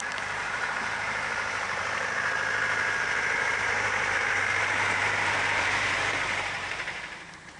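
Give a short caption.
Land Rover Defender's engine running as it drives through deep flowing water on a flooded lane, with the rush and splash of water around the wheels.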